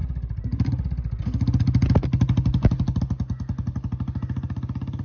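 Old Royal Enfield Bullet's single-cylinder, two-valve pushrod engine running with an even, rapid beat of exhaust pulses as the motorcycle pulls away. It grows fainter over the last couple of seconds as the bike moves off.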